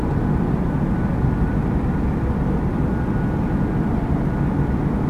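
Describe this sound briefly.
Motor of an automatic aluminium roller shutter running as the curtain rolls slowly up, a steady low rumble with a faint, on-and-off high whine.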